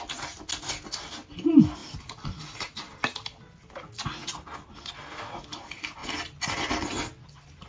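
Close-up, wet chewing and mouth sounds of someone eating tender braised beef with rice, full of small clicks and smacks, with a brief voiced hum about one and a half seconds in.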